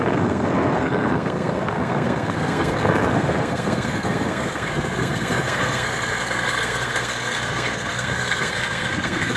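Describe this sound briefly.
Tractor engine running steadily as it pulls a Güttler Greenmaster prism roller and harrow across a field, growing fainter as it moves away.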